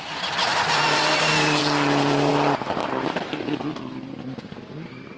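A Mitsubishi Lancer Evo IX rally car's turbocharged four-cylinder engine approaches at high revs, growing louder and holding a steady high note. About halfway through, the engine note drops off abruptly, followed by a run of sharp crackles and pops as the car pulls away.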